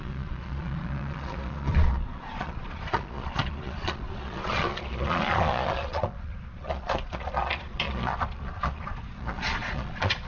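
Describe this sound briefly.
Skateboard wheels rolling on asphalt with repeated clacks and knocks of the board.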